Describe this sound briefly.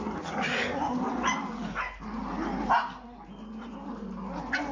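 Several Cavalier King Charles Spaniel puppies playing rough, growling, yipping and giving small barks as they tug at a toy together.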